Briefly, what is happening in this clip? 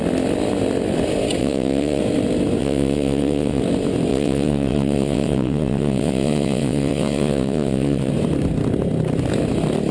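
Honda CRF450R's single-cylinder four-stroke engine running hard, its revs rising and falling with the throttle, heard from a helmet-mounted camera.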